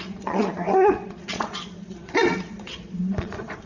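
Yorkshire terrier puppy giving short, high yapping barks, one about a second in and a sharper one about two and a half seconds in.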